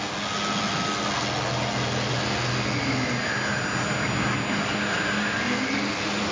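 HG-1325 CNC router's spindle running as its bit cuts through a block of polyfoam, a steady machine hiss. Over it, the axis drive motors whine in pitch that rises and falls as the head speeds up and slows along the cut.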